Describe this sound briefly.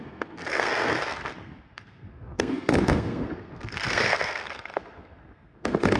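Display fireworks going off in a steady run.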